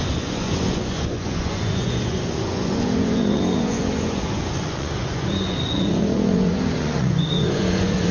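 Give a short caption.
Busy street traffic heard from a moving bicycle: motorbike and minibus engines running close by, their pitch rising and falling as they accelerate and ease off, over a steady rumble of wind and road noise.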